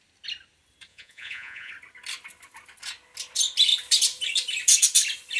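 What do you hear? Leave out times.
Budgerigars squawking in distress as they are grabbed by hand in a small wire cage: harsh, rapid screeching calls in long runs.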